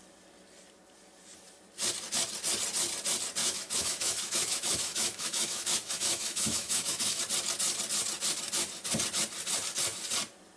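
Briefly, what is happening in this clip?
Raw potato being grated by hand on an old metal box grater.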